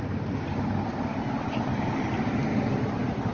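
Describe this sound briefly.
Steady city street noise: road traffic running with people talking in the background.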